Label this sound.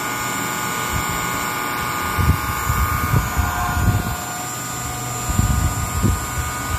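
electric motor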